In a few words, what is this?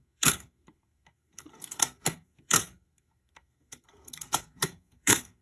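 film camera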